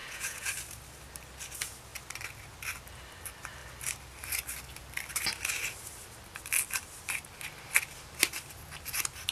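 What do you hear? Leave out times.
Paper crinkling and rustling between the fingers as a paper rose's petals are rolled and pressed, in many short, irregular crackles.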